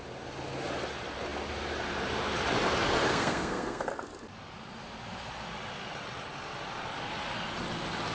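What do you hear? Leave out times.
Mercedes-Benz Unimog U 5023 truck with a 5.1-litre four-cylinder engine running under load as it drives over gravel and rock, with tyre and road noise.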